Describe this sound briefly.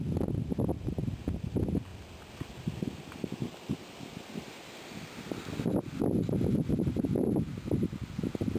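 Wind buffeting the camera microphone in irregular gusts, with a steadier hiss between them.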